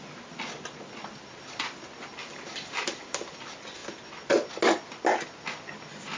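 Clear plastic deli container's snap-on lid being pried off: a few loud, sharp plastic cracks and crackles about four and a half to five seconds in, after scattered light clicks and taps of tableware.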